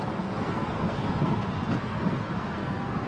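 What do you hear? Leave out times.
City street traffic heard from a moving bicycle: a steady road hiss.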